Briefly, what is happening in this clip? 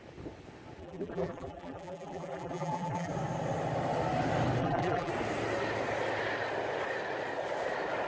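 Double-headed Class 88 and Class 68 locomotives passing at speed.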